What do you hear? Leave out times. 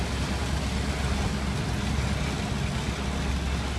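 1931 Ford truck's four-cylinder engine running steadily at road speed, with heavy wind and road noise.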